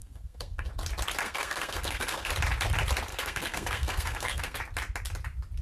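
Audience applauding: scattered claps that swell into full applause about a second in, then die away near the end.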